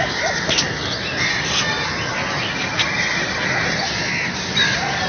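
Outdoor ambience: a steady background hum, with scattered short bird chirps.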